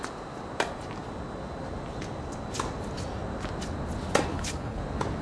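Tennis balls struck by rackets and bouncing on a hard court during a rally: a handful of sharp pops, the loudest about four seconds in, over a steady low background rumble.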